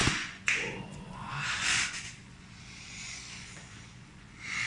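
A thump and rubbing noise as the camera is handled and set down, then a man breathing out hard through his nose twice, about two seconds in and again near the end.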